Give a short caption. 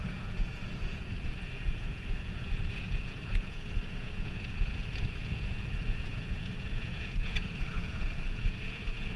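Wind rushing over the microphone of a bike-mounted action camera as a mountain bike rolls fast along an asphalt road, with a low rumble from the tyres.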